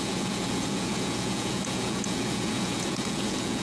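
Steady room noise with a faint hum, broken by a few faint ticks around the middle.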